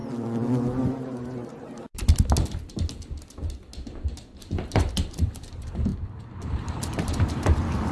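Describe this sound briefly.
A bumblebee buzzing.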